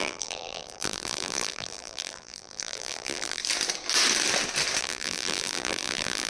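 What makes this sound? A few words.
plastic bag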